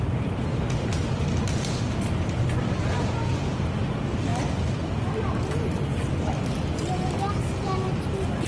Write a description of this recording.
commercial gallery exit, air conditioning, street, car crossing people talking, Captation ZOOMH4n